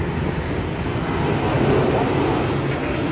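Boeing 737-800 airliner on approach with landing gear down, its CFM56 jet engines giving a steady rumble that slowly grows louder as it nears.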